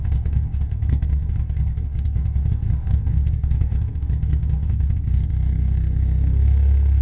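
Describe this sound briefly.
Car engine idling through a new aftermarket exhaust, a steady low rumble.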